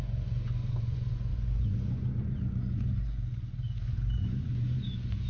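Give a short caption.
A 1997 Toyota Prado's engine running slowly at low revs, a steady low rumble as it tows a boat trailer forward onto the beach.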